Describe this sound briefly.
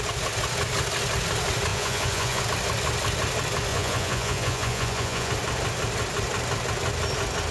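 Several tractor engines idling together close by, a steady, rapid, even chugging that does not change.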